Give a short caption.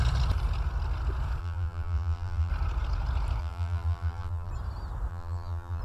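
Twin radial engines of B-25 Mitchell bombers running at taxi power: a deep, steady rumble with propeller noise.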